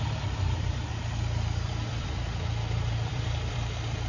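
Motor vehicle engine running steadily at low revs, a continuous low hum.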